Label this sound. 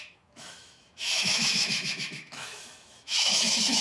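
human voice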